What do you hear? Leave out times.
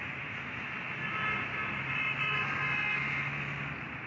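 Steady traffic and vehicle engine noise.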